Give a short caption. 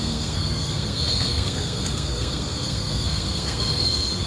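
Insect chorus of crickets trilling steadily, a high-pitched pulsing chirr, over a low rumble.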